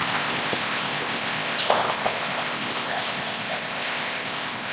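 Steady rush of churning, splashing river water.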